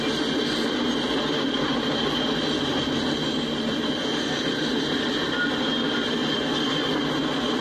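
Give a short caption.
Freight cars (boxcars, tank cars and covered hoppers) rolling steadily past, steel wheels running on the rails, with a steady high-pitched wheel squeal.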